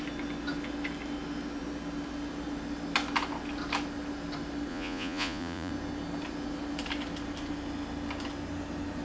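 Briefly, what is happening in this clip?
Scattered keystrokes on a computer keyboard: isolated clicks and a few short clusters of key presses, over a steady hum.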